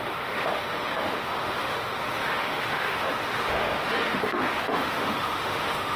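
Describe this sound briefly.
Chopped courgettes frying in a hot pan of onion-tomato masala with a steady sizzle while they are stirred in with a wooden spatula.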